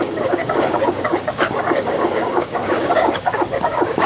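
Chukar partridges clucking softly in quick, irregular short notes.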